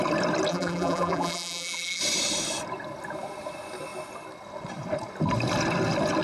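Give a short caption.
Scuba diver breathing through a regulator underwater: a rushing draw on each inhalation.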